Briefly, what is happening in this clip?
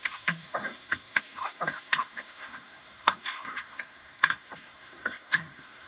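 Wooden spatula scraping and knocking against a nonstick wok as minced garlic is stir-fried in oil, in quick irregular strokes over a faint sizzle.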